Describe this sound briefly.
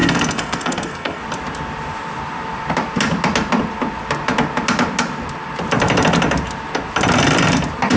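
Hand socket ratchet clicking in short runs of strokes, bunched into several spells with pauses between them, as nuts are run down onto new carriage bolts.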